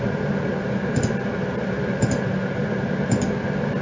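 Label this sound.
computer mouse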